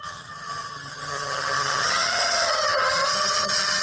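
Eachine Wizard X220 racing quadcopter's brushless motors and propellers whining in flight. The whine grows louder as the quad comes in close overhead, and its pitch wavers up and down with the throttle.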